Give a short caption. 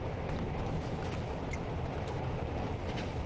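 Neoplan Centroliner double-decker bus cruising on a motorway, heard from inside the upper deck: a steady deep rumble of engine and road noise under a steady hum, with scattered clicks and rattles from the body.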